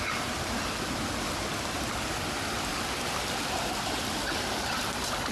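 Water sloshing and splashing steadily around a dog wading through shallow water.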